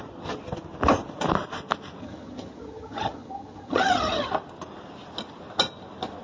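Zipper of a fabric carry bag being pulled open along its length, in short rasping runs with small clicks. Two sharp knocks about half a second in, the loudest sounds, come from the bag being handled and set down.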